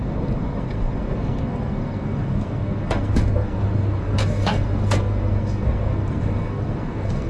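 Steady background traffic noise, with a low hum swelling in the middle. A few sharp metallic clinks about three to five seconds in, from the lid of a stainless steel food container being handled.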